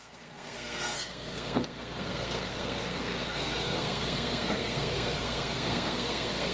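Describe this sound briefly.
Table saw ripping rough-sawn birch boards lengthwise.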